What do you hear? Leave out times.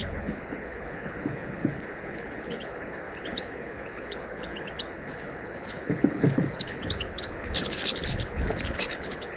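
European goldfinches feeding on a tray of sunflower and mixed seed: many small clicks and scratches from seeds being picked over and cracked.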